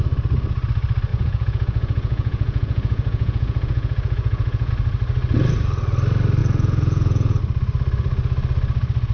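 A motorcycle engine running steadily at low road speed, heard from on board the bike as it is ridden in slow traffic, with a brief swell in the engine sound about five and a half seconds in.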